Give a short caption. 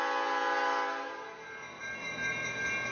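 A Grand Trunk Western EMD locomotive's Nathan P5 five-chime air horn blows the grade-crossing pattern: long, long, short, long. Its mechanical bell rings steadily throughout, and the diesel engine can be heard running before the first blast.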